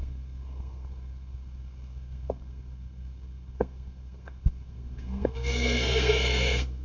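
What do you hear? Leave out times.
A wooden stick scraping wet clay on a spinning potter's wheel as a jar is trimmed.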